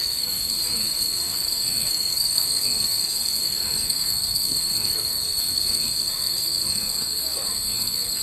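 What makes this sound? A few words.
cicada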